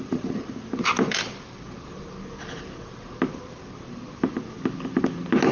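Light taps and clicks of a hot glue gun and plastic sequin stars being handled on a wooden craft star as a star is pressed down, with a few sharper knocks about a second in and near the end.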